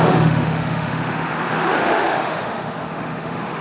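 A line of cars and police vehicles driving slowly past close by: engine and tyre noise, loudest in the first second as one vehicle passes, with another swelling past about two seconds in.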